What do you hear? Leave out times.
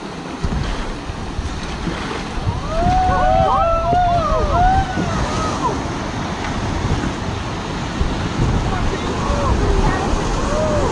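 Whitewater rapids rushing loudly around an inflatable raft, with wind buffeting the microphone.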